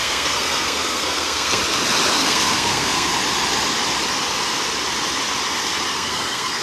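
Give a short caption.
Small waves breaking and washing over the sandy shallows: a steady rush of surf that swells and eases.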